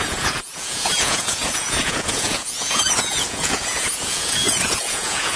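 Corded rotary tool with a thin abrasive cutoff wheel grinding through a terracotta clay tray, a harsh gritty noise laced with high squeals as the disc bites into the clay. The grinding eases off briefly twice, about half a second in and again near the end.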